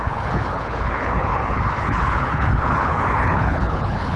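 Jet engines of a twin-engine airliner on final approach, a steady rushing whine that swells to its loudest about three seconds in and then eases off. Gusty wind buffets the microphone underneath.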